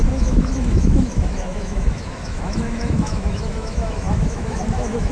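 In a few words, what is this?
voices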